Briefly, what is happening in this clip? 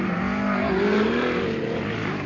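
Off-road motorcycles, one with a sidecar, racing past on a dirt track, their engines revving up and down.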